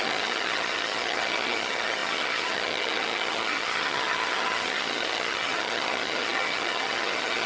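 Handheld hair dryer running steadily on the hair: a constant rush of air with a faint steady whine, used to blow out and stretch 4C hair.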